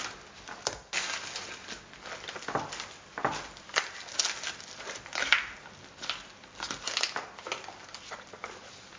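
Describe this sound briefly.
Plastic wrap crinkling and rustling as a plastic cake scraper is pushed over it to press and smooth shortbread dough in a parchment-lined pan, in repeated scraping strokes.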